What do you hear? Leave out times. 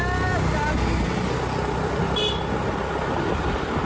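Motorcycle engines running while riding through a street, with steady road and wind noise throughout.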